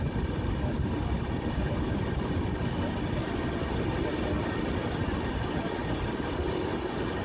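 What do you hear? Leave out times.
Punjab Mail express train running, heard from an open coach door: a steady rumble of the coaches and wheels on the track, with a faint high whine over it.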